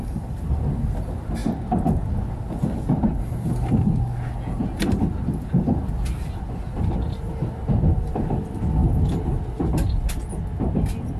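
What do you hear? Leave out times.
Cabin running noise of a 700 series Shinkansen passenger car at speed: a steady low rumble with scattered sharp clicks.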